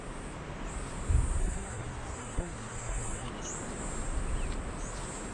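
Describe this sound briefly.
Bird calls: short, thin, high chirps that fall in pitch, repeated many times at an uneven pace over a steady background hiss.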